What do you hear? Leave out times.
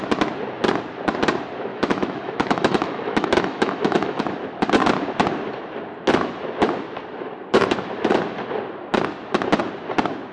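Aerial fireworks display: one loud bang that dies away, a short lull with a single crack.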